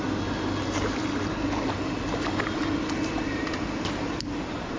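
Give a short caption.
Paddle-wheel pond aerators running, a steady motor hum over churning, splashing water.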